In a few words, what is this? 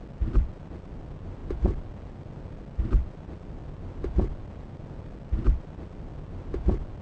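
thump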